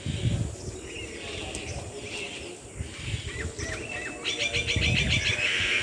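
Birds chirping in the background, with short calls every second or so and a fast trill about three-quarters of the way through, over a low rumble on the microphone.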